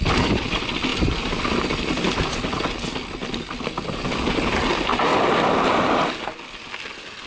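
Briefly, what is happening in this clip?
Marin Rift Zone 2 full-suspension mountain bike being ridden over a dirt trail: a rough rushing of tyres and wind, broken by repeated knocks and rattles as the bike hits bumps.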